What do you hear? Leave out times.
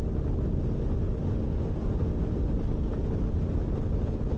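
Adventure motorcycle cruising at a steady highway speed: the engine holds an even drone that never changes pitch, under a heavy low rush of wind on the microphone.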